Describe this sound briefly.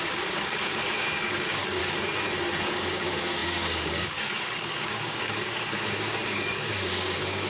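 Master Chef countertop blender motor running steadily while blending a smooth green purée of spinach, cucumber and ginger.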